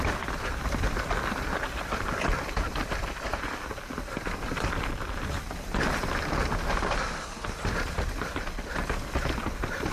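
Santa Cruz Bullit electric mountain bike riding a slick dirt trail: tyres rolling over rough ground with a constant clatter of knocks and rattles from the bike, over a steady low rumble.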